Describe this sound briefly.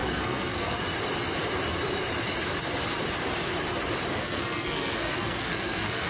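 Container wagons of a freight train rolling past on the rails in a steady, loud run of wheel and wagon noise.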